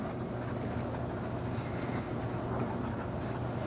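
Marker pen writing on paper: faint, short scratching strokes as letters are drawn, over a steady low hum.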